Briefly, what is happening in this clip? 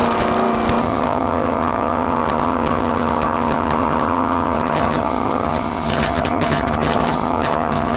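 Trophy truck engine running steadily under load at speed, heard from inside the cab.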